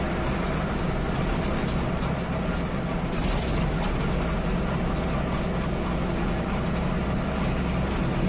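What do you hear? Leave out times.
Engine and road noise heard from inside a large vehicle's cab cruising at highway speed.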